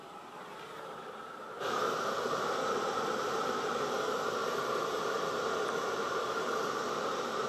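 Hand-held gas flame torch hissing steadily. It jumps suddenly much louder about one and a half seconds in and stays there.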